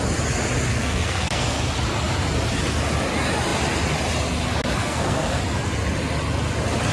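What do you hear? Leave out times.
Small waves washing onto a sandy beach, mixed with wind buffeting the microphone as a steady low rumble and hiss.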